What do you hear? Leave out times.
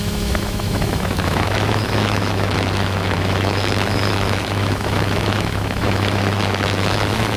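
Steady propeller-and-motor drone of a low-flying camera aircraft, its pitch wavering slightly, with wind noise on the microphone.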